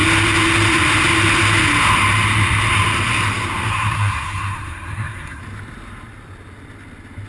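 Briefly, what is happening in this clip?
ATV engine running under way, with wind buffeting the microphone.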